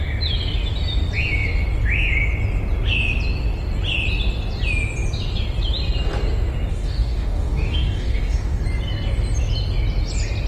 Forêt domaniale du Montcel, vaste espace forestier, fréquenté par les grives et de nombreux oiseaux. La cloche du Montcel.